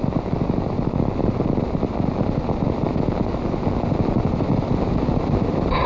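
Steady, dense background noise on a 1948 newsreel soundtrack, mostly low rumble with a fast flicker of crackle and no clear single event.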